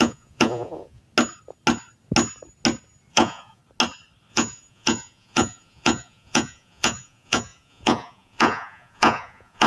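Hand hammer driving nails with steady, evenly spaced blows, about two strikes a second, each with a short metallic ring.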